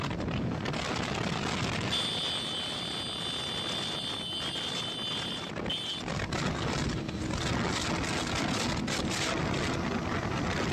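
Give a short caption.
Sport motorcycle riding at speed, its engine running steadily under wind rushing over the microphone.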